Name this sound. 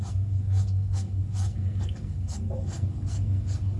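paintbrush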